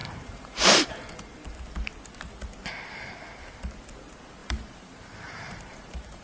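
Laptop keyboard typing: scattered short key clicks, with one louder, short noisy burst about half a second in.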